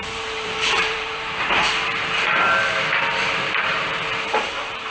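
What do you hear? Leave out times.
Pallet nailing line machinery running.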